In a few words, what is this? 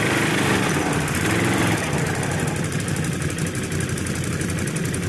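ATV engine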